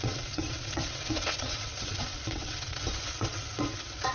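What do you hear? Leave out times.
Sliced onion and garlic sizzling in hot oil in a stainless steel pot.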